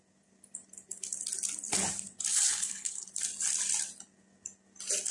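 Clear plastic packaging crinkling and rustling in bursts as wrapped items are handled, starting about a second in, with one sharp tap or click a little later.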